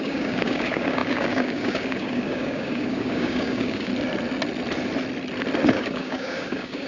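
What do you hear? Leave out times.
Mountain bike riding dirt singletrack: knobby tyres rolling over dirt and leaves, with the chain and bike rattling, the rear hub ratcheting, and a few sharp knocks.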